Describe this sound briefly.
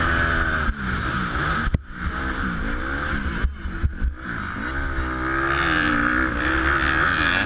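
Honda motocross bike's engine revving hard, its pitch climbing and dropping again and again as the rider works the throttle and shifts gears, with a few sudden brief throttle chops. Heard from a helmet-mounted camera, with wind noise on the microphone.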